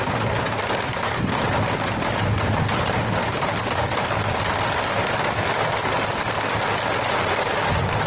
Soundscapes > Nature
I Recorded this audio when there was a heavy rain, under h plastic cover ( carfull, loud sound at the end !!)